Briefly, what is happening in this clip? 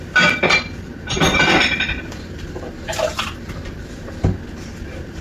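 Dishes and utensils clinking in a kitchen sink as they are washed by hand, a string of sharp clinks and clatters.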